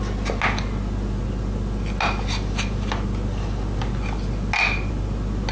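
Small clicks and rattles of a camera lens being handled and turned in the hands: several short sharp clicks a second or so apart, the loudest two near the end.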